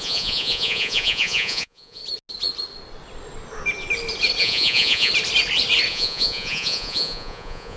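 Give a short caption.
Songbirds singing: repeated trills and clear held whistled notes.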